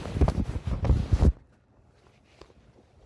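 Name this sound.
microphone noise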